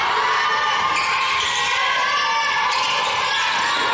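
Basketball game sounds on a wooden gym court: the ball bouncing on the hardwood amid steady, echoing noise from players and bench in a large hall.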